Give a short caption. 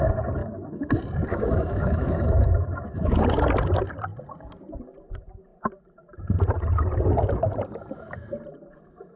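Pneumatic ratchet fed from a scuba regulator's hose, run underwater in long bursts on the trigger to drive a bolt tight, its exhaust air bubbling out around the tool.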